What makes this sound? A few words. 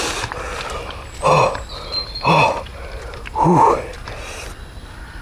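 wading water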